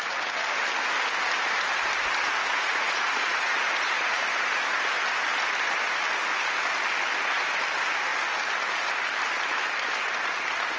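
A large audience applauding, a long, steady round of clapping that starts at once and eases off slightly near the end.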